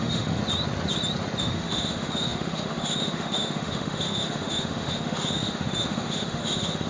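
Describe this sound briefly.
Concrete mixer truck's diesel engine running steadily with a low hum while the drum turns to discharge concrete.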